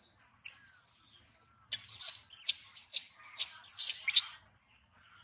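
A quick run of short, high-pitched squeaky chirping calls, about eight to ten in two and a half seconds, starting about two seconds in.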